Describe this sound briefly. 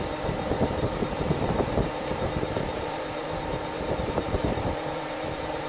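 Laser cutter running as it cuts acrylic: a steady mechanical hum with fan noise and a faint motor whir from the moving head.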